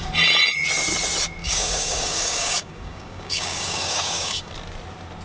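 Aerosol brake cleaner hissing from a can with a straw nozzle in several short bursts, cleaning the wire-brushed wheel hub. The spraying stops about four and a half seconds in, and a small click follows near the end.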